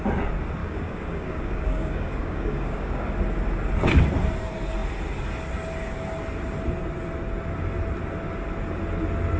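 Interior running noise of a Sanyo 5000 series electric train at speed: a steady rumble of wheels on rail with a faint steady whine. About three and a half seconds in, a train passing close on the adjacent track hits with a sudden loud whoosh, the loudest moment, and its noise carries on for a few seconds.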